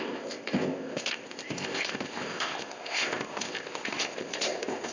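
Irregular sharp clicks and knocks, one or two a second, over a low background haze.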